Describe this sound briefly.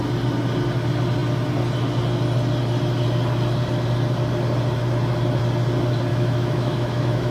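Steady low electric hum with a light hiss from running reef-aquarium equipment such as the water pumps.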